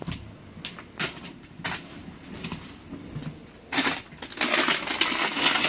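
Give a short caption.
Hands handling things.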